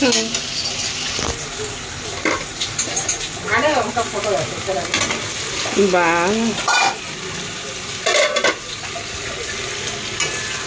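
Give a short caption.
Spice masala sizzling in a hot iron kadai while a metal spatula scrapes and stirs it, with sharp knocks of the spatula against the pan.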